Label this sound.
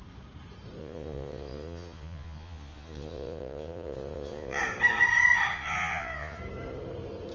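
cat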